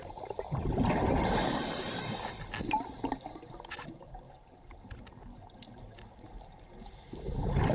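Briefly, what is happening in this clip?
Scuba diver breathing underwater through a regulator.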